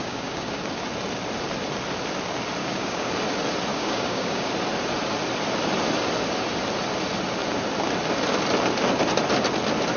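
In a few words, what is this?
rain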